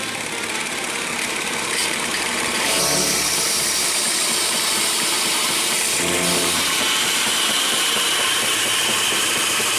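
A woodworking power tool running with a loud, steady hiss, growing louder about three seconds in.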